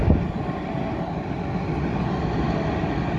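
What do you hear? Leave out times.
Freight train of enclosed double-deck car-carrier wagons running past close by, its wheels rolling over the rails.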